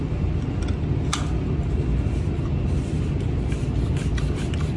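A one-way valve being screwed onto a VO2 mask's center valve: faint clicks and handling noise of the valve parts, with one sharper click about a second in, over a steady low room hum.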